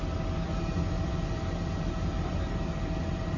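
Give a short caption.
Helicopter engine and rotor heard from inside the cabin in flight: a loud, steady drone with a constant whine over it.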